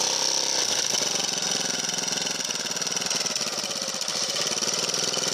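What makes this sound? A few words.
motorcycle engine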